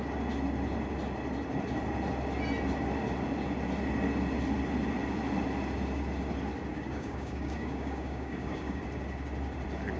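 Steady running noise inside a diesel railcar on the move: a dense low rumble of engine and wheels on rails, with a faint high whine held throughout.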